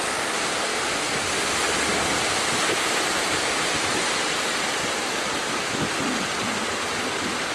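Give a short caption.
Heavy surf breaking and churning, a steady loud rush of water noise.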